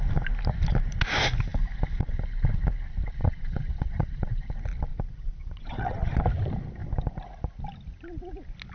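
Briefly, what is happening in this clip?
Muffled underwater water noise picked up through a submerged action camera.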